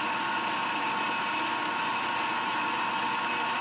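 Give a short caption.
Horizontal metal-cutting bandsaw running, its blade cutting through a metal bar clamped in the vise.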